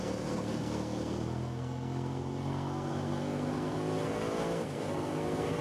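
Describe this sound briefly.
Motorcycle engine at track speed, seen from onboard.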